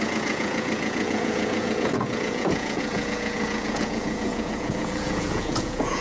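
Car engine idling steadily, with a car door shutting with a sharp thud about two seconds in and a few lighter clicks afterwards.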